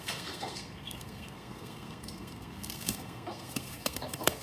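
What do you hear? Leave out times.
Young broiler chicks peeping: many short, high cheeps scattered throughout.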